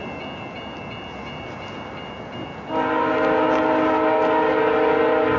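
VIA Rail locomotive air horn on an approaching passenger train, sounding one long multi-note chord about two and a half seconds in that stops sharply.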